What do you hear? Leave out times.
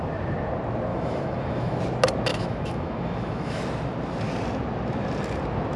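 Steady outdoor background noise.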